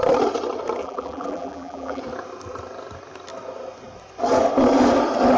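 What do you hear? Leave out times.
Lion roaring.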